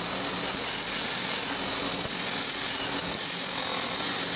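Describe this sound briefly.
Runs of rapid hand-tool strikes on a knife lying on a wooden block, with short pauses between them.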